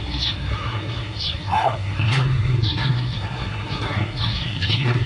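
Small birds chirping in short high calls, several times a second apart, with one call falling in pitch about one and a half seconds in, over a steady low hum.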